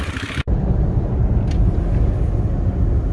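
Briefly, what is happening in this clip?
ATV engine running while being ridden.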